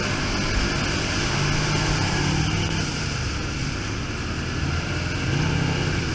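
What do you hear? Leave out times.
ATV engine running, its pitch rising and falling over and over as the throttle is worked, with a few short knocks along the way.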